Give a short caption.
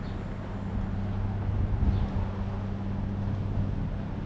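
City street traffic: a nearby vehicle engine's steady low hum under the noise of passing cars.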